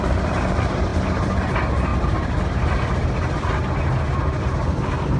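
Steam traction engine working under load, pulling a gang plow: a steady low rumble with a quick even beat of about four to five a second. A single sharp knock right at the start.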